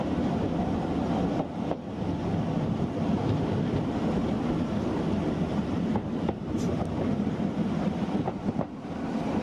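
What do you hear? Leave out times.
Heritage railway train running along the track, heard from its rear cab: a steady rumble of wheels on rail with scattered clicks and knocks from the running gear.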